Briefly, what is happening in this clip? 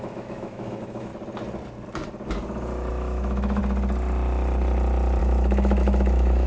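GE GNE25JMKCFES French-door refrigerator making an abnormal, engine-like mechanical humming and droning noise.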